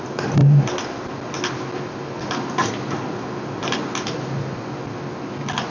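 Scattered clicks of a computer mouse and keyboard being worked, with one louder knock about half a second in.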